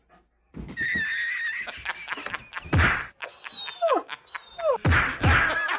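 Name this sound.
animal scuffle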